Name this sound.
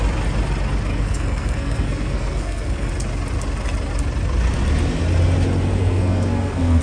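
road traffic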